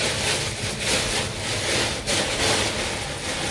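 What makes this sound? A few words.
handling noise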